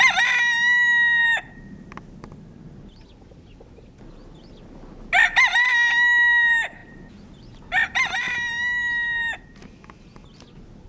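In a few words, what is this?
rooster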